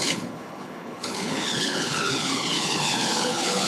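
Mimaki JV33 print-head carriage pushed by hand along its rail with the power off. From about a second in there is a steady rubbing whir, with a pitch that falls slowly as the carriage travels.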